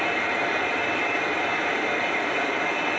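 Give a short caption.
Steady mechanical rushing noise with a few faint high tones, unchanging throughout.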